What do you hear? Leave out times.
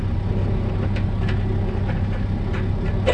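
A vehicle engine idling steadily.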